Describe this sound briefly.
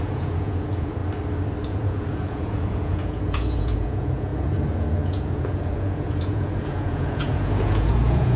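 A steady low mechanical hum with a few scattered sharp clicks.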